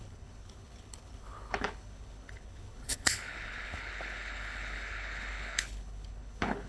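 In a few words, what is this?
torch lighter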